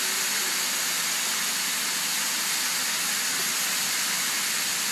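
Steady, even background hiss with no distinct events; the hand-stitching of the wing is not heard.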